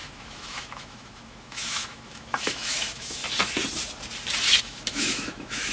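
Hands rubbing and pressing folded construction paper along the fold to set the crease: a run of dry swishing rubs that starts about one and a half seconds in, with a few light knocks.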